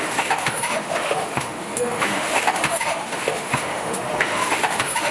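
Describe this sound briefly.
Automatic surgical-mask production machine running: a fast, uneven clatter of clicks and knocks from its moving parts.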